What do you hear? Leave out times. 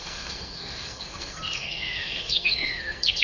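Birds singing.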